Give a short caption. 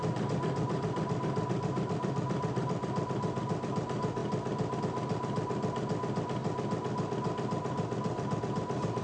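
CNY E900 portable embroidery machine stitching steadily, its needle running at a fast, even rate with a constant tone through it as the hoop moves the fabric.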